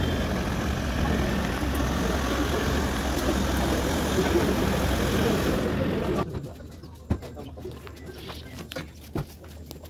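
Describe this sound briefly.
A vehicle's engine running slowly under steady outdoor background noise with a low rumble.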